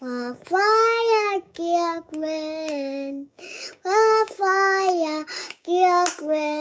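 Young boy singing a string of short, held notes in brief phrases with small gaps between them. A single sharp click sounds about five and a half seconds in.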